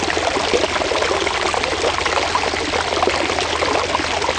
Lithuania, back fountain of Taujenai manor
Vilniaus apskritis, Lietuva, European Union